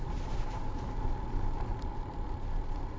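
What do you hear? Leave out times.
Wind and road rumble on the microphone of a bicycle riding along a paved trail, with a few sharp clicks and rattles.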